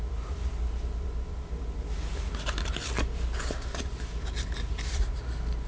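Game cards being handled: faint scattered clicks and rustles over a low room hum, with a slightly louder rustle near the end.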